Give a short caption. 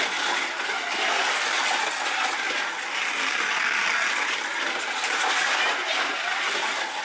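Slot cars running on a plastic track.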